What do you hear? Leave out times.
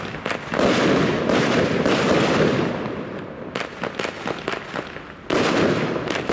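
Stealth Fireworks 'Lavish' 25-shot barrage cake firing in volleys of five: repeated launches and loud bursting reports.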